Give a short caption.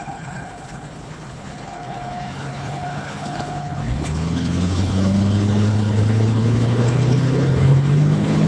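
Outdoor tornado warning siren sounding at a distance, heard from inside a car.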